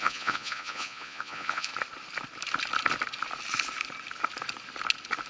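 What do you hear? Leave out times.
Mountain bike ridden along a rough forest trail, rattling and clicking continuously as it runs over the ground.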